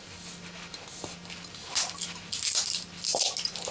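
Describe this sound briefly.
Screw cap of an Ilpoom Jinro soju bottle being twisted open by hand against a tight seal.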